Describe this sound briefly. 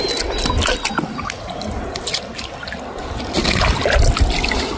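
Lake water trickling and splashing.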